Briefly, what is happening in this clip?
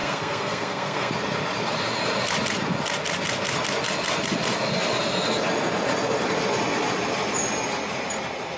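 KiHa 40 series diesel railcar train approaching and passing close by.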